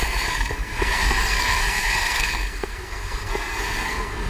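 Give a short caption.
Wind buffeting a moving action camera's microphone, mixed with the hiss and scrape of skis carving on groomed snow.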